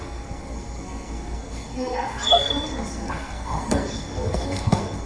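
A dog gives a brief high whine about two seconds in, amid soft scuffling and knocks of paws on a corduroy bean bag as a puppy clambers onto it.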